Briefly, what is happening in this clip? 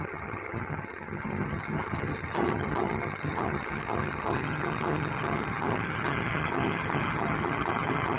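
Escorts Hydra 12 pick-and-carry crane's diesel engine running steadily under load as it hoists a piling rig unit.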